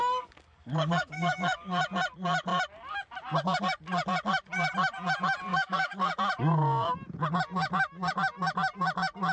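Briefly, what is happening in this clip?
Canada goose call blown by a hunter in the blind.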